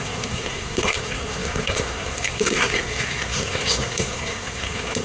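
Metal spoon stirring a liquid sauce in a ceramic bowl, with several light clinks at irregular intervals as it knocks against the bowl.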